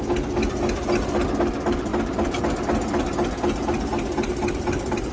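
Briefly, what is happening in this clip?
Diesel tractor engines of a Mahindra 275 DI and an Eicher 242 idling steadily at close range, with an even beat.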